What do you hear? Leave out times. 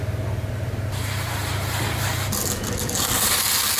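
Kitchen handling sounds.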